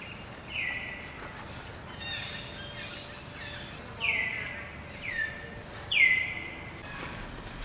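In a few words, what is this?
animal calls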